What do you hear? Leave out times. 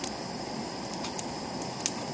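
Firewood burning in an open fire pit.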